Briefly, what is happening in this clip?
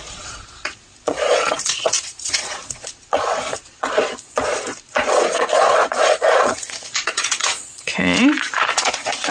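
Paper handled on a cutting mat: sheets rustling, sliding and being rubbed down, with scattered light taps and clicks, as a glued paper strip is lined up and pressed flat with a bone folder.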